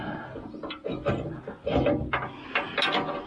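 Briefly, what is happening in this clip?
Steel spikes, pins and brackets of a box blade clinking and rattling as they are adjusted by hand.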